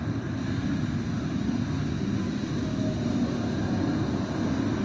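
Large ocean waves crashing on rocks and rushing up a sandy beach: a loud, steady surge of surf noise.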